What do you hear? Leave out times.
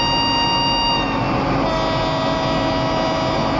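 WAG9 electric locomotive running with a loud, steady mechanical noise and low hum.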